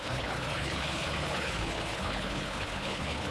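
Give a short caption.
A shallow rocky creek rushing steadily while a Toyota Tacoma pickup drives through it at low speed, its engine running under the water noise.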